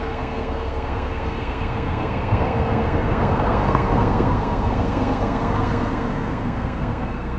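Passenger train rolling away on the track, a steady rumble of wheels on rails with a faint steady hum; the rumble swells a few seconds in and eases off near the end.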